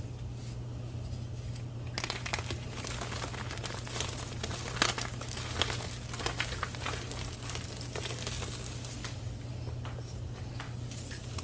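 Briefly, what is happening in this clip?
Reformed gym chalk crumbled and squeezed in bare hands.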